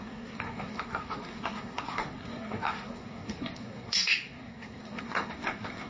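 An Australian Shepherd licking out a plastic dairy tub and her own muzzle, a run of small wet licking clicks. About three and a half seconds in, a dog-training clicker gives one sharp double click, marking the moment she licks her muzzle. The licking at the tub resumes near the end.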